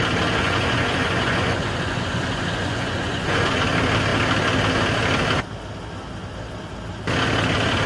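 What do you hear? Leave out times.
Heavy truck engines idling steadily at a crash-recovery scene, a low hum under a haze of engine noise.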